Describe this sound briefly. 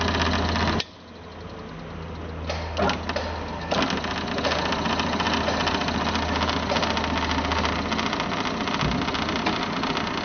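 Ashina AFD-360 automatic-feed bench drill press running on test, its motor and belt drive making a steady mechanical running noise.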